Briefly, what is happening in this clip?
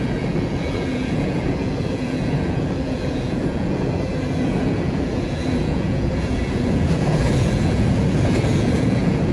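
Steel wheels of loaded-and-empty-era coal hopper cars on a CSX freight rolling past on the rail: a continuous heavy rumble that swells now and then as the trucks go by.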